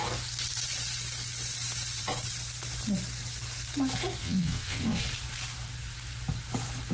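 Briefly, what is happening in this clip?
Avocado talipatti flatbread sizzling in oil on a hot tawa.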